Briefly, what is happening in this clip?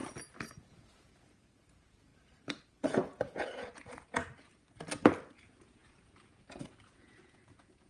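A cardboard box and the cat toys in it rustling and knocking in short irregular bursts, as a cat roots inside with its head and a hand shifts toys about.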